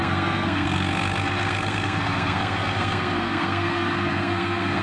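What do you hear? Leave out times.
Diesel engines of Swaraj tractors running steadily under load, pulling a potato-laden trailer that has sunk in a drain crossing. The engine pitch shifts a little a few times.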